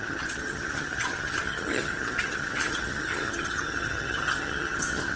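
Small clicks and wet sounds of eating by hand at a table, with a plastic water bottle being handled and drunk from near the end, over a steady background hum.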